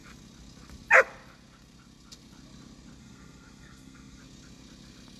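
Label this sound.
dog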